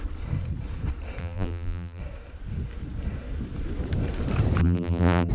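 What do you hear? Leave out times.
Mountain bike riding fast down a dirt singletrack, heard from a camera on the bike: heavy wind buffeting on the microphone, with the tyres on dirt and the bike rattling and knocking irregularly over bumps.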